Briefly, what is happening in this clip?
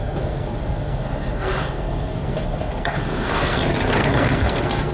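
Clicks and knocks of a sample being loaded into an X-ray inspection cabinet.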